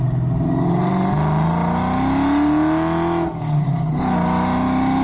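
Car engine accelerating hard under load, its pitch climbing steadily. About three seconds in it drops briefly for a gear change, then climbs again.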